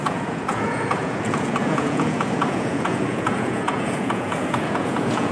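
Murmur of a large crowd packed into a church hall, with many sharp clicks and taps scattered through it, several a second.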